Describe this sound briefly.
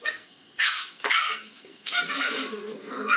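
Kitchen knife sawing through a white loaf on a plastic cutting board, a steady scraping of crust and crumb.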